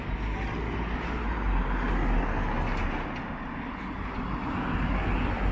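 A road vehicle driving past close by: a low rumble with road noise that swells about two seconds in and again near the end.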